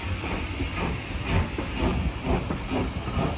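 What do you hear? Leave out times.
Steam-hauled train coaches running on the line, heard from inside a carriage: wheels clicking and knocking over the rails with a steady rumble, and a hiss of steam from the British Railways 0-4-4 tank engine 30053 as the train gets under way.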